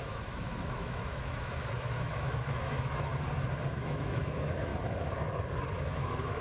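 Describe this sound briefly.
Meridiana MD-80-series airliner's rear-mounted Pratt & Whitney JT8D turbofans at takeoff power.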